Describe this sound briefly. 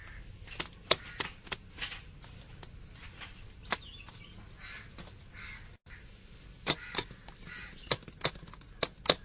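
Hands kneading dough in a hammered steel plate: soft pressing and scraping.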